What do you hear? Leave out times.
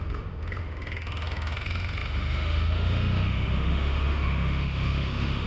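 Swaraj 744 FE tractor's three-cylinder diesel engine running as the tractor drives past.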